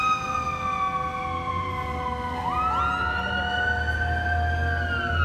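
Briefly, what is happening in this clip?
Emergency vehicle sirens.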